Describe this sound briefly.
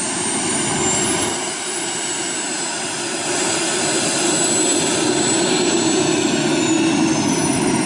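Miniature jet turbines of a giant-scale RC Avro Vulcan model running as it taxis, a high turbine whine sliding up and down with the throttle over a steady rush of exhaust.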